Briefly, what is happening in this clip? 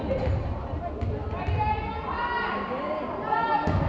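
Volleyball rally: a few sharp smacks of the ball off players' hands and arms, the two loudest late on, with players and spectators calling out between the hits.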